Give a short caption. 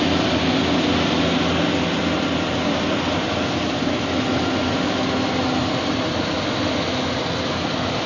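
Yanmar YH850 rice combine harvester running steadily while harvesting: diesel engine and threshing machinery together, with several steady hum tones.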